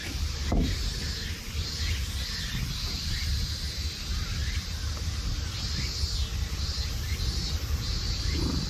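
Outdoor background with a faint, pulsing high buzz and a low rumble on the microphone, and one short, dull thump just under a second in.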